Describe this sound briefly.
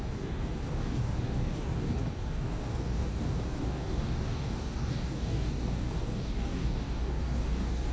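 Steady Manhattan street ambience: an unbroken low rumble of city traffic and street noise.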